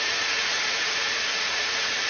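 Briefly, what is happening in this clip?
Power drain-cleaning machine's electric motor running steadily with a loud hiss and a steady hum.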